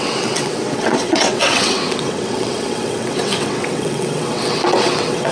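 Fingers handling a desktop motherboard on a wooden desk, giving a few small, sharp clicks and knocks in two clusters, under a faint steady hum.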